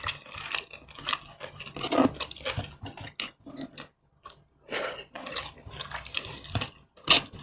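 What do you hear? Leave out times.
Close-miked chewing and wet mouth sounds of someone eating roast chicken by hand: a steady run of lip smacks, clicks and chewing throughout.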